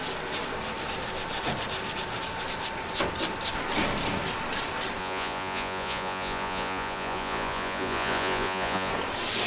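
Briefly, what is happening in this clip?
Fast scratchy rubbing and light clatter of unfired clay pots being handled.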